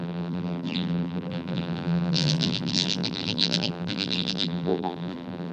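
Budgerigars chirping: a single sharp chirp about half a second in, then a quick run of many rapid, high chirps for about two seconds, over a low steady hum.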